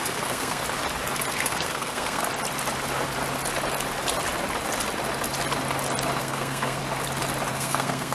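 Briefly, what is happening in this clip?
Steady rain hissing and pattering.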